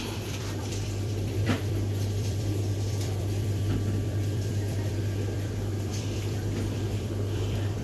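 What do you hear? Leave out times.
Supermarket background noise: a steady wash of store sound with scattered light clicks and rustles.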